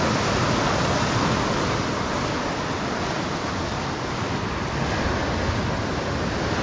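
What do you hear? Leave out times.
Sea surf washing onto a rocky shore, a steady rush that swells and eases, with wind buffeting the microphone.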